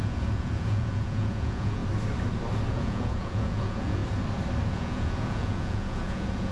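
Kirandul Express passenger train under way, its running noise a loud, steady low rumble.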